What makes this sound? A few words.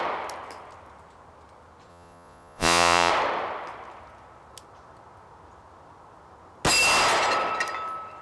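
pistol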